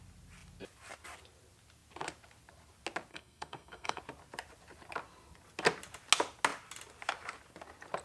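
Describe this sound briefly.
Irregular clicks, taps and clatter of hand tools and small parts being handled during a hands-on install.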